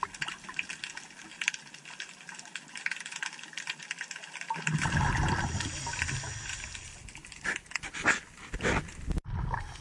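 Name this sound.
scuba bubbles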